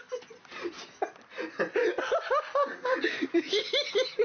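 Laughter: a young man laughing in quick, repeated short bursts that arch up and down in pitch.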